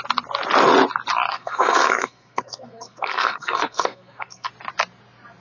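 Hands rubbing and squeezing a latex balloon: irregular scraping and crinkling rustles with small clicks, loudest about half a second in and again around one and a half seconds in.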